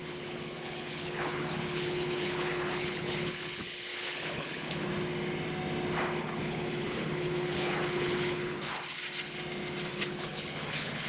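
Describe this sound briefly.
Steady machine drone with a constant hum, dipping briefly a few times, over a noisy hiss with scattered clicks, from equipment working on a demolition site.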